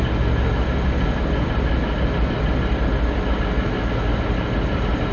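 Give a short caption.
Diesel locomotive idling steadily: a constant low rumble with several steady whining tones over it.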